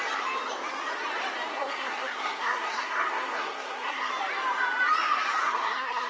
Schulhof mit Kindern
Bundesweiter Probealarm 11:00 Sierene auf Schuldach und andere im Hintergrund
10 September 2020, 11:00